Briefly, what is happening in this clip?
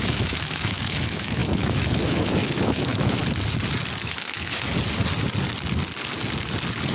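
Steady rain during a storm.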